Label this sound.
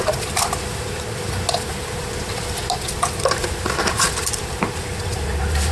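knife scraping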